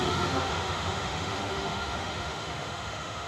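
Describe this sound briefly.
South Western Railway electric multiple-unit train pulling out of the station: the whine of its traction motors climbs in pitch as it speeds up, mixed with wheel and running noise.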